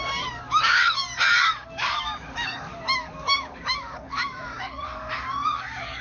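Litter of four-week-old puppies squealing and whimpering: many short, high-pitched cries overlapping, several a second, loudest about a second or two in.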